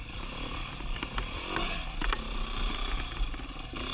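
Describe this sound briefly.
Beta four-stroke enduro dirt bike's engine running on and off the throttle, its revs rising and falling, with frequent sharp knocks and clatter from the bike working over rough trail.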